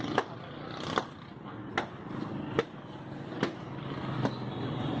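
Sharp knocks repeating at an even pace, a little more than once a second, over a steady street background.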